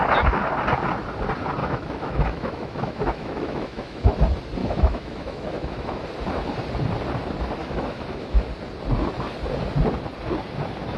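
Wind buffeting the microphone of a phone filming from a moving vehicle: a rumbling noise with irregular low thumps, over tyre and road noise.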